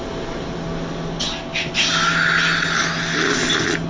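A person slurping hot tea from a cup, drawing air in with the liquid to taste it, in a few airy surges lasting about two and a half seconds from about one and a half seconds in.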